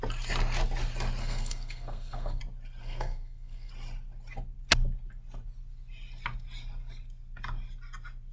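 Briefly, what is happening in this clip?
Handling noise of airsoft tactical gear being put on: fabric rustling and clattering straps and buckles, with scattered sharp clicks and knocks, over a steady low electrical hum.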